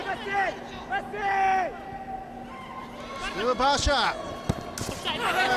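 Match commentary voices over the stadium sound of a football game, with two sharp thuds about three and a half and four and a half seconds in.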